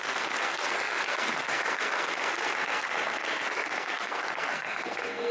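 Audience applauding: dense, steady clapping that thins out near the end, with a brief steady tone sounding over it near the end.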